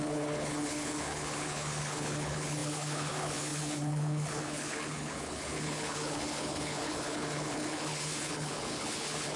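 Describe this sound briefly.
Industrial high-pressure washer (250 bar, 7.5 HP) spraying a jet of water onto a truck: a loud, continuous hiss over a steady machine drone that grows stronger at times.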